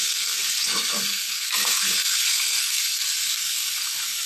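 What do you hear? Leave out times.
Blended spice paste with chopped green tomatoes and chillies sizzling in a metal wok as it cooks down, stirred with a metal spatula that scrapes and knocks against the pan now and then.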